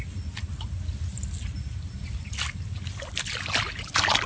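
Shallow ditch water splashing and sloshing as someone wades in, in several bursts from about halfway through, over a steady low rumble.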